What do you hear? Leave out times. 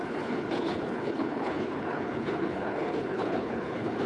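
Mizuma Railway 1000 series electric train heard from inside its motor car while running: the traction motor's whine rises slowly and steadily in pitch as the train gathers speed. Wheels rumble and clack over the rail joints beneath it.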